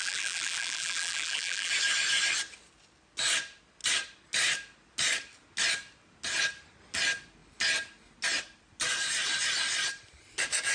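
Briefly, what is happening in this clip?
Hand sanding a metal nail setter held in a bench vise with an abrasive sanding pad, making a dry scratching rub.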